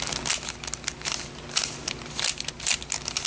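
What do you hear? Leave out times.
A 3x3 Rubik's cube being turned by hand: a run of irregular plastic clicks and clacks as its layers snap through the turns of the seven-move last-layer edge algorithm that finishes the solve.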